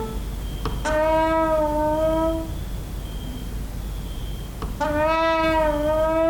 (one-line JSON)
{"title": "Mladinska, Maribor, Slovenia - late night creaky lullaby for cricket/13/part 1", "date": "2012-08-22 00:04:00", "description": "cricket outside, exercising creaking with wooden doors inside", "latitude": "46.56", "longitude": "15.65", "altitude": "285", "timezone": "Europe/Ljubljana"}